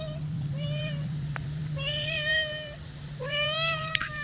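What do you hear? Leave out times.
Tortoiseshell cat meowing over and over in long, drawn-out nyaa calls: four meows, the fourth the longest.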